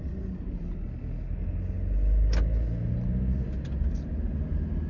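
Car driving, heard from inside the cabin: a steady low rumble of engine and tyres on a rough road, with a single sharp knock about halfway through.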